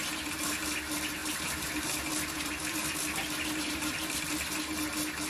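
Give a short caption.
Large toolchanger 3D printer printing at high speed: a steady hum with a rapid, busy buzz of the motors as the print head darts back and forth.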